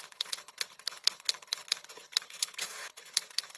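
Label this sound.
typewriter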